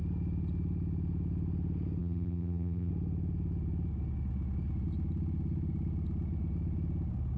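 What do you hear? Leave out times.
Harley-Davidson V-Rod Muscle's Revolution V-twin, with Vance & Hines slip-on mufflers and the catalytic converters removed, running at a steady cruise.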